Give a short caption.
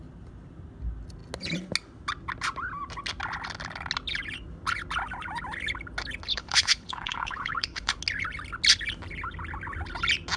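White budgerigar warbling.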